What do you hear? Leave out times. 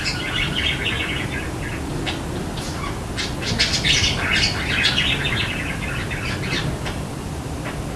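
A small bird chirping and chattering in three bouts of quick, high notes, with quieter gaps between them.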